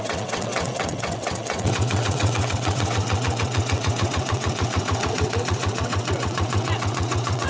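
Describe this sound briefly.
Engine of a miniature Lanz Bulldog model tractor running with a rapid, even firing beat.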